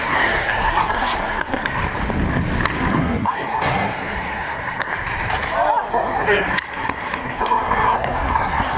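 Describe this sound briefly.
Ice hockey skate blades scraping and carving the ice, heard close up from a skating player's camera, with occasional sharp clacks of sticks and puck. Faint voices of other players can be heard in the rink.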